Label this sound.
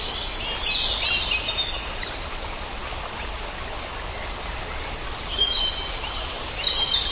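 birdsong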